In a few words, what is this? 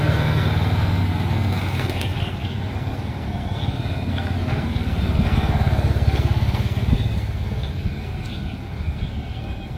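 traffic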